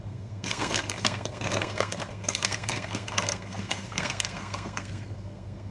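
Plastic bag of shredded mozzarella crinkling as it is tipped and shaken to scatter cheese onto pizzas. The crackling starts just under a second in and stops about five seconds in.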